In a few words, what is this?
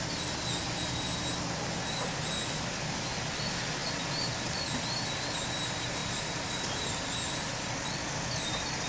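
machine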